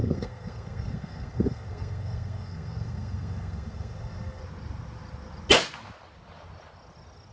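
A single sharp report about five and a half seconds in as a 37mm flare launcher mounted under an AR-15 fires a flare, with a short tail after it. Insects trill steadily in the background.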